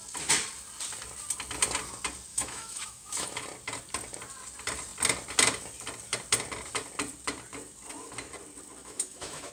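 Plastic spatula scraping and tapping against a nonstick frying pan in quick, irregular strokes, chopping up eggs as they fry.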